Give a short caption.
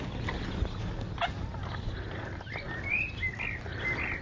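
Birds chirping outdoors.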